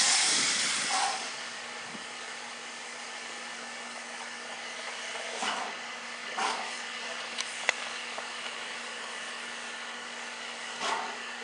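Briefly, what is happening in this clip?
Class 01 steam locomotive letting off steam.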